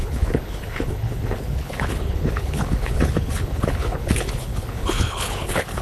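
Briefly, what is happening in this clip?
Footsteps of a person walking down a grassy dirt path, irregular steps over a steady low rumble.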